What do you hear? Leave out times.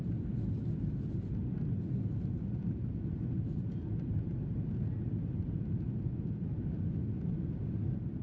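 Cabin noise of a Boeing 777-300ER climbing after takeoff: the steady low rumble of its GE90 engines and the airflow, heard through the cabin from a seat over the wing.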